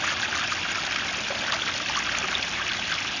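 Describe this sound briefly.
Water falling into a garden koi pond, trickling and splashing steadily without a break.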